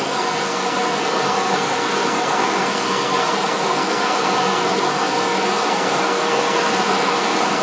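Grizzly shop dust collector running steadily, a rushing air noise with several steady hum tones, while the CNC router's gantry motors drive the head across its rails.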